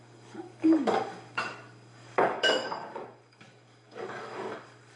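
Dishware clinking and knocking: a few knocks about a second in, then a louder clink about two and a half seconds in that rings briefly, followed by a softer rustle.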